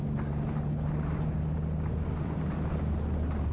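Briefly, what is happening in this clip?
Twin-turbo Nissan 350Z's 3.5-litre V6, through a 3-inch true dual exhaust, running steadily at low revs with an even, unchanging pitch.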